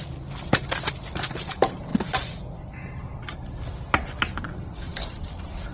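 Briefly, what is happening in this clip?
Split firewood pieces knocking together in a series of sharp, short wooden clunks as they are handled.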